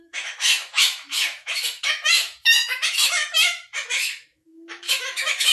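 Quaker parrot (monk parakeet) chattering and mimicking talk in rapid bursts of squawky syllables, with a brief pause near the end before it starts again.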